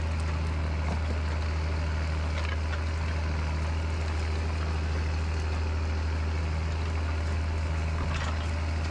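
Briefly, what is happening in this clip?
International Harvester 5088 tractor's turbocharged six-cylinder diesel running steadily under load as it pulls a five-bottom moldboard plow through the soil.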